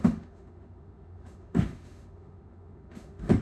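Large cardboard helmet box handled and turned in the hands, giving three dull thumps, roughly one every one and a half seconds.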